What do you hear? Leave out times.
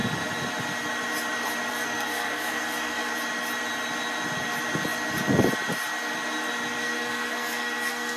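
Steady machine hum in a metal workshop, with three sharp metallic knocks spread through it as a steel block is set and clamped in a lathe's four-jaw chuck.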